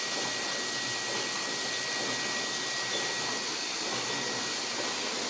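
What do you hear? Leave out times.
Komori Sprint single-colour sheet-fed offset press running, a steady hissing mechanical noise with a thin high whine that drops out now and then.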